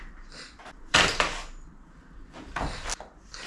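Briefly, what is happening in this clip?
Cordless drill being pushed into and lifted out of a tool-belt drill holster: several short knocks and scuffs of the drill's hard plastic body against the holster and belt.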